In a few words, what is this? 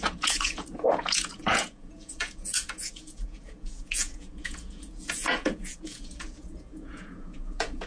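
chewing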